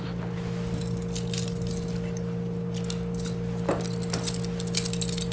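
Handcuffs being fastened on a wrist: light metallic jingling and small clicks, most of them in the second half, over a steady low electrical hum.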